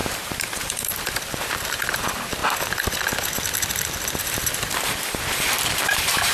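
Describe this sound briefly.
Sped-up workshop sound of bolts being fitted into a cast transmission case: scattered small metal clicks and taps over a steady hiss.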